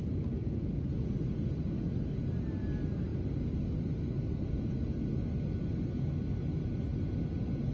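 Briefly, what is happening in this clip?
Steady cabin noise of a Boeing 737-800 descending on approach, heard from a window seat beside the wing: its CFM56 turbofan engines and rushing airflow make a deep, even rumble.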